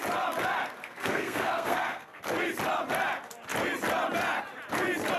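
Wrestling crowd chanting in unison: a short phrase shouted together about once a second, over and over.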